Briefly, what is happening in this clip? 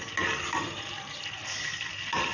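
Oil and butter heating for a tadka in an aluminium saucepan, sizzling faintly while a steel ladle stirs them and clinks against the pan.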